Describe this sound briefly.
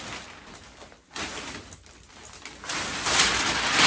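Christmas wrapping paper being torn and crumpled.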